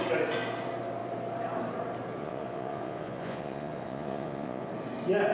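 Steady indoor background hum with a thin, steady tone running through it.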